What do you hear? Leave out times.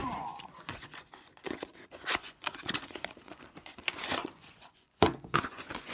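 A small cardboard box torn open roughly by hand: irregular ripping and rustling of cardboard, with plastic packaging crinkling as the contents come out.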